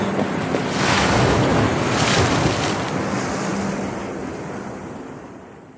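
Soundtrack outro: a noisy wash like surf or wind over a faint low drone, fading out to silence near the end.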